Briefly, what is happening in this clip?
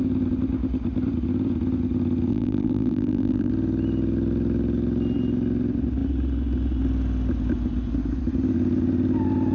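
CFMOTO 450SR motorcycle's parallel-twin engine running under way.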